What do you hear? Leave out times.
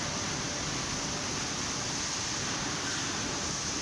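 Steady, loud machinery din of a 3-high roughing mill in a hot rolling mill, running while a red-hot steel billet passes along the roller table, with a faint steady hum underneath and no distinct impacts.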